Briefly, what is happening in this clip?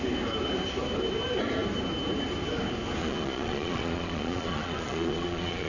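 INDEX GU 2000 CNC lathe running a machining cycle behind its closed guard. A steady high whine sits over a wavering lower hum and mechanical noise.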